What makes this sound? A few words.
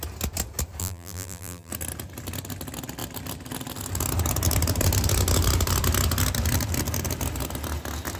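car engine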